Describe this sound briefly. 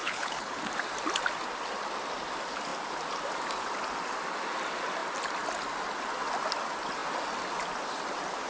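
Shallow river running steadily over a stony bed.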